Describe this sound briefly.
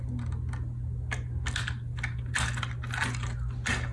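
Hand-cranked automaton with laser-cut wooden gears and 3D-printed plastic legs clattering as the crank turns.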